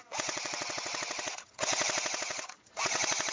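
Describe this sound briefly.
Airsoft rifle firing on full auto: four long bursts of rapid, evenly spaced shots with brief pauses between them.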